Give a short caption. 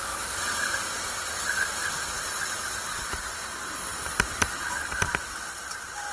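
Onboard sound of a 270cc four-stroke rental go-kart engine running at speed round a circuit, its pitch rising and falling with the throttle over a steady hiss of wind and road noise.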